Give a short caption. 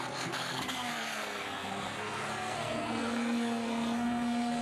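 Fuel-injected Nissan Patrol Safari engine revving hard under load as it climbs a sand dune with its wheels spinning in the sand.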